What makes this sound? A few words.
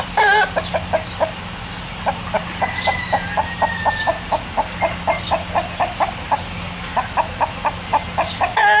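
rooster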